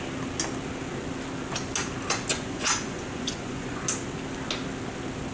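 Close-up eating sounds: about ten sharp, irregular clicks and crunches, bunched in the middle, from chewing a crunchy taco shell and a fork working at the food on the plate. A faint steady hum runs underneath.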